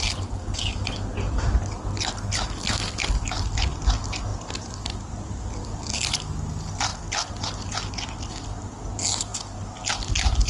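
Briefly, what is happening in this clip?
Common brushtail possum biting and chewing a slice of fresh red capsicum: faint, irregular, sharp crunches of the crisp flesh throughout.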